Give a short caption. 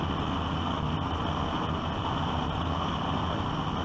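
Vintage brass gasoline blowtorch burning with a steady, unbroken roar.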